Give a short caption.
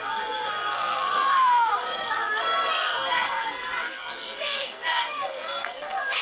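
Football stadium crowd, many voices calling and shouting over one another between plays.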